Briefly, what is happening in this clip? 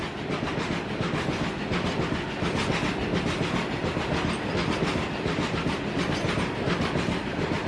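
A loaded freight train of BOXN-HL open steel wagons rolling past close by at speed, with a steady dense clatter and rumble of wheels over rail joints.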